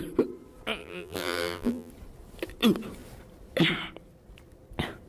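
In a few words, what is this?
cough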